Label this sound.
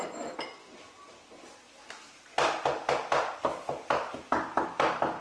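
frying pan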